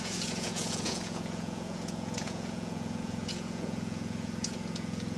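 A steady low mechanical hum, with a few faint, light rustles and ticks from a paper pattern being handled on cut fabric.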